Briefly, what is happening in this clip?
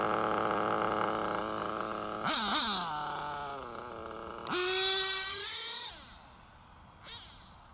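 Nitro engine of a Kyosho GT2 RC car revving hard as the car drives around, its high whine rising and falling in pitch over several passes.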